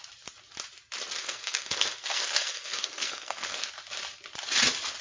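Clear plastic bags of diamond-painting resin drills crinkling and rustling as they are handled, with a loud stretch starting about half a second in and another loud rustle near the end.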